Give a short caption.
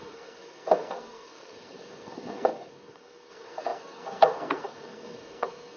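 Pillar drill running with a steady hum while the bit is hand-fed into the workpiece, with irregular short clicks and squeaks from the cut.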